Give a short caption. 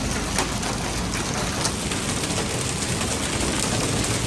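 Hail and heavy rain falling on pavement and parked cars: a steady hiss with scattered sharp ticks of hailstones striking, building gradually.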